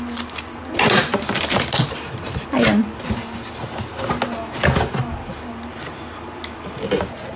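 Handling noise from a cardboard camera box and a plastic-wrapped battery pack being picked up and turned over: a few separate sharp rustles and knocks, the loudest about half a second in.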